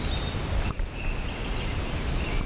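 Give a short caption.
Steady rush of a shallow river running over stones.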